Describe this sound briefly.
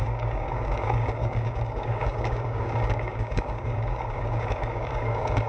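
Steady low rumble of wind buffeting and road vibration picked up by a handlebar-mounted GoPro Hero 4 on a moving bicycle. There are a few brief knocks from bumps in the path.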